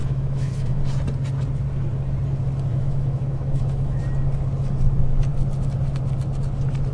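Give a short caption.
Chip brush dabbing and stippling resin into small patches of fiberglass mat, an irregular patter of light taps, over a steady low hum.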